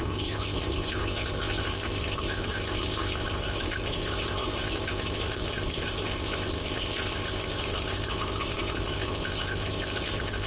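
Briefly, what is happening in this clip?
Aquarium water trickling and splashing steadily, with a low steady hum underneath.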